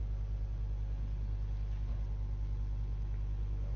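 Steady low hum and rumble of the assembly hall's background, picked up through its microphone system, with no other event standing out.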